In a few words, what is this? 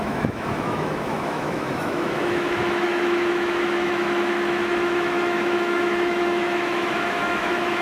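electric train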